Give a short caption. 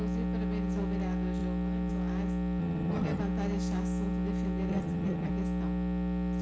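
Loud, steady electrical mains hum in the sound system: several steady tones held unchanged, with faint scattered room sounds underneath.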